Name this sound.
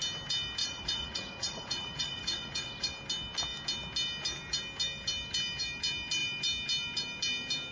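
crossing bell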